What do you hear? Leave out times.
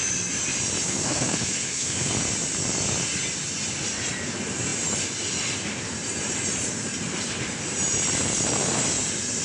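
Tank cars of a heavy loaded freight train rolling past close by: loud steel-wheel rumble with a steady run of clacks over the rail joints, and a high wheel squeal coming and going.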